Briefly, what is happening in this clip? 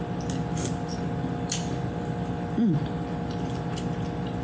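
Close-up eating sounds of peeling and eating boiled shrimp.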